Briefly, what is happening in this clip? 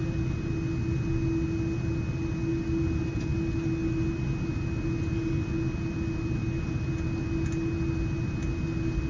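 Cabin noise inside a Boeing 787-9 Dreamliner taxiing: a steady low rumble with an even hum and a thin high whine over it.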